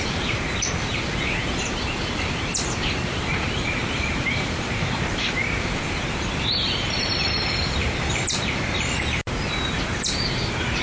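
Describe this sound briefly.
Forest ambience: birds chirping and whistling in short calls over a steady background hiss.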